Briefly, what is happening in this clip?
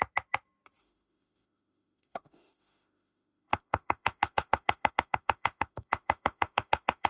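Chef's knife rapidly mincing raw salmon on a bamboo cutting board.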